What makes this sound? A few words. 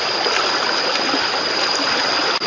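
stream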